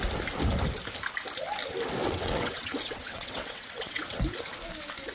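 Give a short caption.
Water trickling and dripping steadily.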